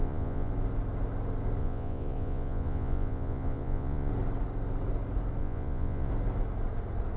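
Harley-Davidson Street Glide Special's V-twin engine running steadily at a cruise through its stock exhaust, heard from the rider's seat.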